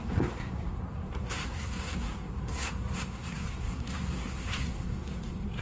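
A goat rustling and crunching hay in a bucket, with soft crackles and small clicks and one sharp knock about half a second in. A faint goat bleat comes near the end.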